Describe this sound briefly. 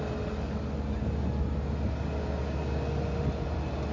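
Bobcat skid-steer loader's diesel engine running steadily as the machine works, lifting and carrying a bucket of dirt.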